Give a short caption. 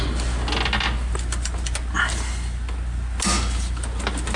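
Hand tools at work on a car's steering idler arm: a socket ratchet clicking in short runs.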